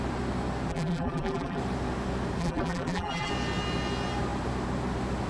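Standing Argo Sindoro express train with its diesel engines idling, a steady low drone. About three seconds in, a brief high tone with several overtones sounds for about a second.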